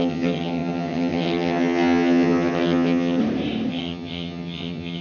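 A small handheld power tool's motor running up and dying away over about two seconds, after two sharp clicks. A faint regular ticking, about three a second, follows.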